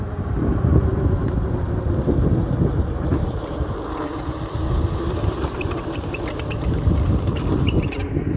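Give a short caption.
Wind rushing and buffeting over the microphone as a Begode T4 electric unicycle is ridden at around 30 to 40 km/h.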